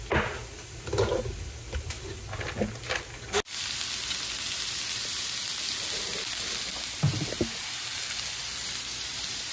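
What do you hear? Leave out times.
Diced potatoes, onions and green peppers frying in a skillet.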